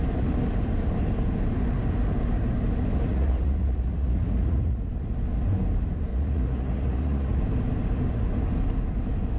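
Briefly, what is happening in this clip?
Car engine and tyre-on-road noise heard from inside the cabin while driving, a steady low rumble with the engine hum rising and falling in pitch as the throttle changes.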